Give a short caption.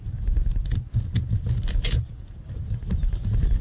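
A GoPro surfboard-mount pack being handled and opened close to the microphone: rustling and crinkling of the card box and plastic, with many sharp clicks and taps. A heavy low rumble lies under it throughout.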